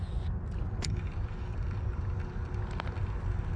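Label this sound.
wind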